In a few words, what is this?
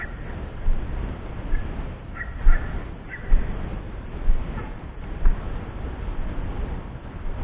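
footsteps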